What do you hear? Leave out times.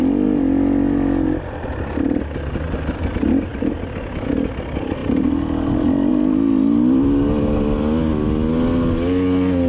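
300cc two-stroke enduro motorcycle being ridden hard off-road, the engine note repeatedly dropping out and coming back on the throttle.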